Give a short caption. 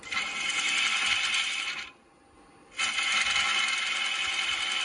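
Gouge cutting beads into a spinning ash spindle on a wood lathe.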